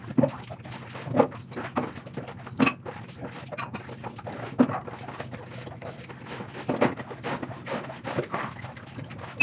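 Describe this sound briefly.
Dishes and plastic basins knocking and clattering as they are washed by hand in water.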